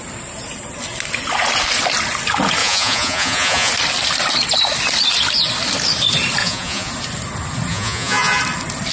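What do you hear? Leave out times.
Water sloshing and dripping, with wet weeds rustling, as a cast net is hauled out of a pond and carried through water hyacinth.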